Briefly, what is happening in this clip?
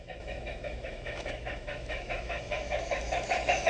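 G-scale model diesel switcher locomotive running on outdoor track with a rapid, even rhythm, growing louder as it approaches.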